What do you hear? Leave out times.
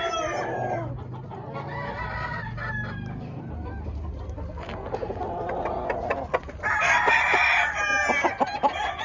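Several game roosters crowing in turn from the pens.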